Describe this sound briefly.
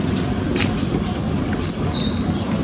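Two short high-pitched animal chirps.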